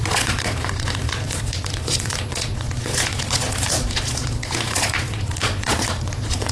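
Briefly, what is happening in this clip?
Parcel packaging being torn open by hand, with irregular crinkling and crackling throughout.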